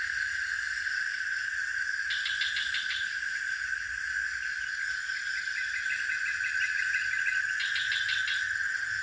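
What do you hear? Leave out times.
Night-time insect chorus: a steady high-pitched drone.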